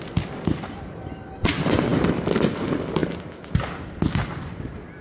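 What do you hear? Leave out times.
Aerial fireworks bursting overhead.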